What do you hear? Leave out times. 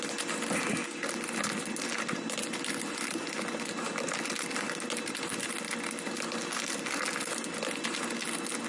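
Paper banknotes rustling and crinkling as they are handled and slid into clear plastic binder pockets, with many small quick clicks and crinkles throughout. A faint steady hum runs underneath.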